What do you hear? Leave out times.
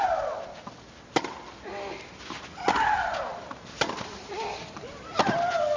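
Tennis rally on a clay court.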